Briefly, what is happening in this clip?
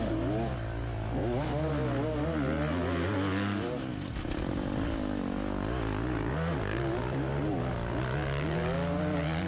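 KTM SX 250 two-stroke motocross engine ridden hard, its revs climbing and dropping back over and over as the throttle is opened and shut around the track.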